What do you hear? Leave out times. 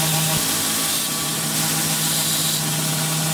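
Belt grinder running steadily, its abrasive belt hissing as a metal soft jaw is pressed against it and ground, over a steady motor hum.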